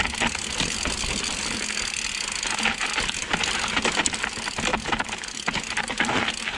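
Mountain bike riding down a steep, rough dirt trail: tyres crunching on dirt and the bike rattling and knocking over bumps, over a steady low rumble. The clicks and knocks come thicker in the last few seconds.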